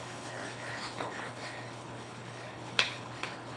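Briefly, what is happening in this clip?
A crawling baby's hands slapping down on a play mat.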